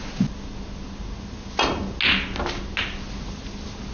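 A snooker shot: the cue tip strikes the cue ball with a sharp click, then a louder, ringing click as the cue ball hits an object ball. Two lighter knocks follow as the balls meet the cushion or pocket.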